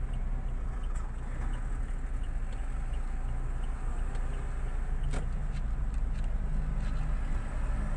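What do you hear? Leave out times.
Inside a moving car: steady engine and road rumble.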